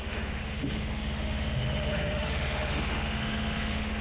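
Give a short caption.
On-board sound of a small sailing yacht under way.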